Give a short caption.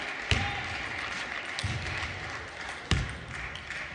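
Table tennis rally.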